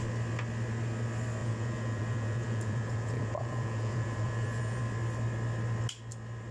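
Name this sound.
relay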